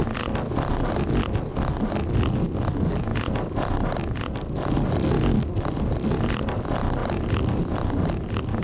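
Heavily amplified close-up recording: a constant low rumble with irregular scratchy clicks several times a second.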